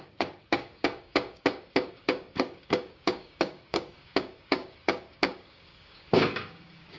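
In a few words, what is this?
rubber mallet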